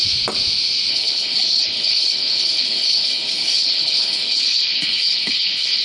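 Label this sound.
hammer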